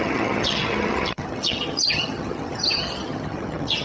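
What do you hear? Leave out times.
Bird chirping.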